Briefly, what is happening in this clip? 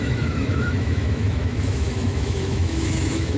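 Regional passenger train of single-deck coaches running along the platform track.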